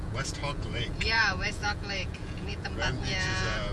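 Steady low road and engine rumble of a moving car heard from inside the cabin, with voices talking over it.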